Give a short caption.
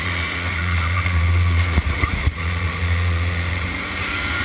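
Racing kart engine heard onboard at speed, its pitch rising and falling with the throttle through the corners.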